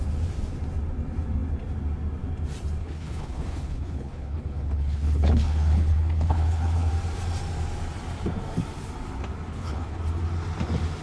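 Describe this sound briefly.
Road and tyre noise inside the cabin of an electric Jaguar I-PACE driving in traffic.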